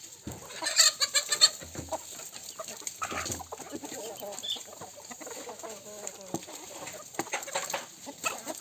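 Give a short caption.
A flock of chickens clucking steadily as they feed, many birds calling over one another.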